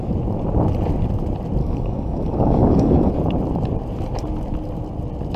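Wind buffeting the microphone while riding an electric bicycle on a paved path, a steady rushing rumble with a few faint clicks; the wind swells louder about two and a half seconds in.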